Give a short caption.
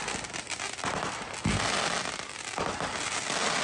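Fireworks going off: a rapid string of sharp bangs.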